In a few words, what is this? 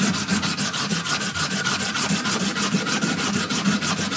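sandpaper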